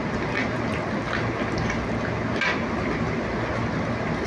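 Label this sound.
eating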